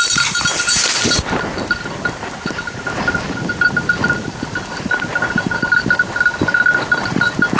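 A bird dog's collar bell jingling continuously and quickly, over footsteps brushing and crunching through dry grass. There is one sharp knock about one and a half seconds in.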